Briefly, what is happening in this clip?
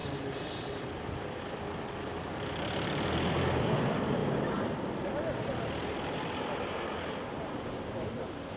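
An SUV driving slowly past close by.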